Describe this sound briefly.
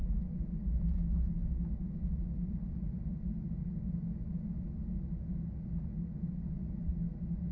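Cabin noise of a Boeing 737-800 taxiing: its CFM56-7B engines and rolling gear give a steady low rumble and hum.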